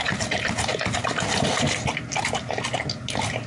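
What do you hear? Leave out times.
A dog eating soft, wet food out of a plastic tub at close range: continual irregular wet smacking, chewing and licking.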